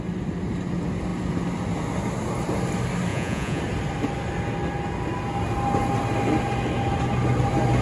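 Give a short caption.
NJ Transit Arrow III electric multiple-unit train rolling slowly past along the platform.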